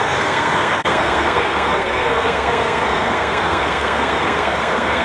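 JR Hokkaido KiHa 40 diesel railcar's engine running steadily up close, a loud even rumble and drone.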